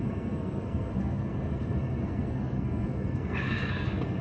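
Steady low engine rumble inside a truck cab, with a short higher-pitched sound about three and a half seconds in.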